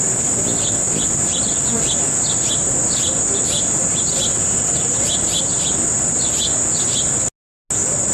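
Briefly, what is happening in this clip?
Crickets' steady high-pitched trill.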